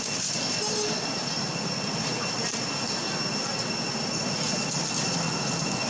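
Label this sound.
ambient noise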